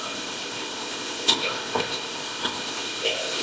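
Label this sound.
frying pan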